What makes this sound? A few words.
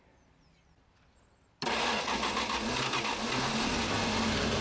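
car engine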